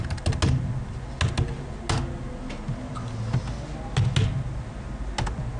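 Clicking of a computer keyboard and mouse: a quick run of clicks in the first second, then single clicks spaced out through the rest.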